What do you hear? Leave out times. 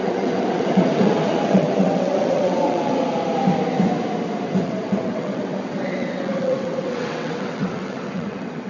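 A limited express electric train passing at speed with rhythmic wheel clatter, which fades away.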